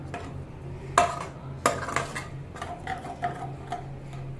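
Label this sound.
ladle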